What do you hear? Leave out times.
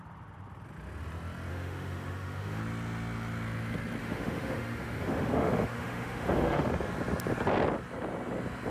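Yamaha BWS (Zuma) 50cc scooter engine pulling away from a stop and accelerating.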